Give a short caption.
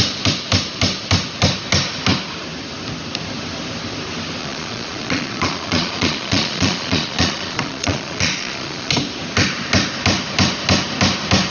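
Claw hammer driving 2-inch nails into wooden boards.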